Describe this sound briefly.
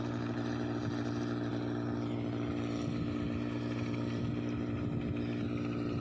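Engine running at a steady speed, a constant deep drone.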